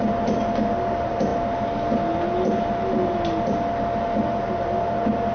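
Sixi robot arm's stepper motors whining as the arm is driven, the pitch gliding up and back down about two and a half seconds in, over a steady high hum and scattered light ticks.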